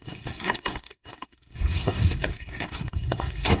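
Footsteps: a run of irregular short steps, broken by a brief silence about a second in.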